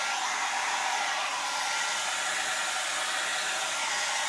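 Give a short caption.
Handheld hair dryer running continuously, a steady rush of air with a faint steady whine from its motor.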